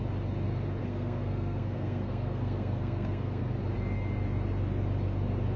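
A steady low machine hum, like a motor or fan running, with a brief faint high tone about three and a half seconds in.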